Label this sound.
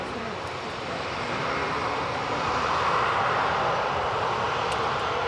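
jet engine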